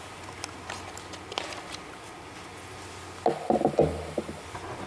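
A cluster of four or five sharp knocks and bumps about three and a half seconds in, hands handling things on a lectern and picked up close by its microphone. Before that, only faint room tone with a few light ticks.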